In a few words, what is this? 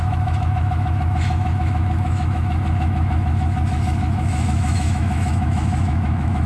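diesel locomotive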